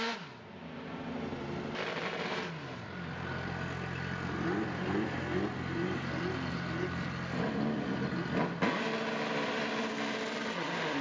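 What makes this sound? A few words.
race car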